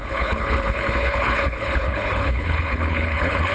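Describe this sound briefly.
Yamaha Superjet stand-up jet ski's two-stroke engine revving up and down again and again as the craft is thrown through turns, with rushing water and spray on the hood-mounted camera.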